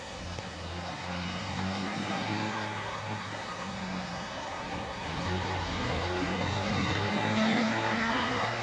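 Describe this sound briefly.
Volkswagen Constellation truck's diesel engine running through a straight-pipe exhaust, growing louder as the truck approaches slowly. Its deep note drops off and picks up again several times.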